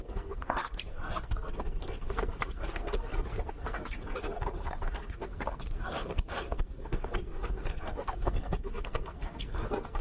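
Close-miked chewing of rice and braised food: a steady run of wet mouth clicks and lip smacks.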